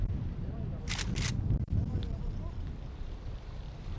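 Strong wind buffeting the microphone on an open boat deck, over the low rumble of the boat and choppy sea. There are two short hissing bursts a little over a second in.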